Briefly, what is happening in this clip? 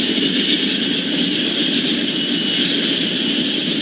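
Norfolk Southern intermodal train led by two GE Dash 9-40CW diesel locomotives passing, a steady rumble of engines and wheels on the rails, with a couple of brief high squeals.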